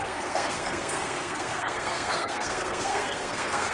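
Low, steady background hiss with a few faint clicks.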